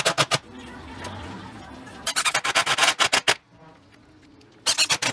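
Cordless impact driver driving wood screws into plywood, in three bursts of rapid hammering, with short pauses between them.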